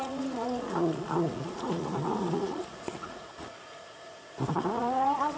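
A cat meowing in long, drawn-out calls: one held meow at the start, shorter wavering cries after it, and another long meow near the end.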